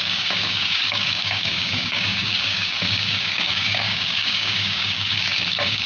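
Hollowed-out potatoes sizzling steadily as they fry in ghee and garlic in a nonstick pan, stirred with a wooden spatula that gives a few light clicks against the pan.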